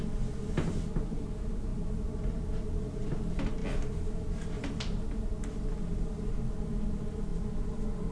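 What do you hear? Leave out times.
A steady low rumble with a few sharp, irregular wooden knocks from footsteps and hands on a wooden staircase and banister.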